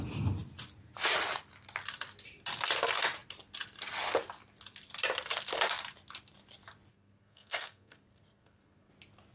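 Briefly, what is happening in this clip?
Hands handling a thin plastic plant pot and pressing potting soil.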